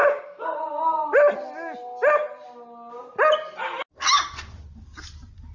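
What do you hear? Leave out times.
A stick vacuum cleaner runs with a steady whine.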